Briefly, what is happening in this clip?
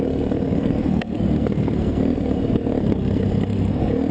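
Dirt bike engine running as the bike is ridden along a rough trail, its pitch rising and falling with the throttle. It is heard close up from a helmet-mounted camera.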